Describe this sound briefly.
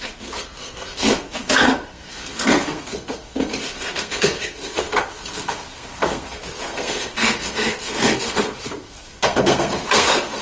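A knife stabbing and sawing through a cardboard shipping box, with cardboard scraping and ripping.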